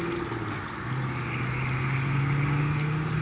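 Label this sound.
car engine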